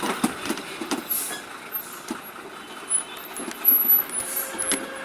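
Heavily loaded Ashok Leyland lorry crawling round a tight hairpin bend, with irregular knocks and thumps from its rear tandem axle, whose tyres hop and lift on this bend. Two short hisses of air are heard, about a second in and near the end.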